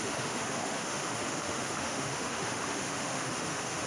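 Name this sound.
running water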